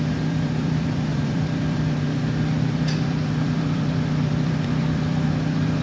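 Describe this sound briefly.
Steady, unchanging low hum of an idling utility bucket truck's engine.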